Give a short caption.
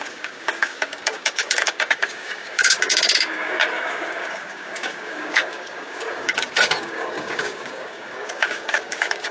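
Moulding flask being knocked apart and fresh metal castings broken out of the packed moulding sand.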